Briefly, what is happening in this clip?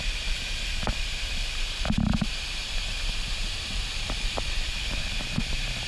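Camera handling noise.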